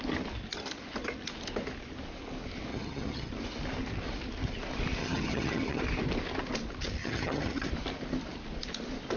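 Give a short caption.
Mountain bike descending a rough dirt trail: tyres rolling over dirt and stones, with wind on the microphone, a steady hum underneath, and frequent sharp clicks and knocks from the bike rattling over bumps.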